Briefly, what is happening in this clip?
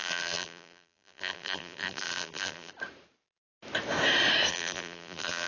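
A woman breathing hard in ragged, uneven gasps, with a few short silent pauses between them.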